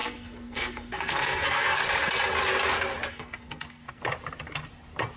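Hand ratchet wrench clicking under a car: a dense run of fast ratcheting about half a second in that lasts some two seconds, followed by a few scattered single clicks and knocks.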